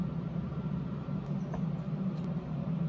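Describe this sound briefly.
A steady low mechanical hum, with a few faint light taps as things are set down on the floor.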